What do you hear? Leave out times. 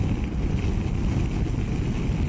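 Riding noise from a BMW F800GS motorcycle on the move at steady road speed: a dense, even rush of wind on the microphone, heaviest in the low range, mixed with engine and road noise.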